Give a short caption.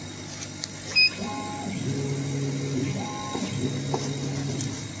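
CO2 laser cutting and engraving machine working a wooden board: a steady hum.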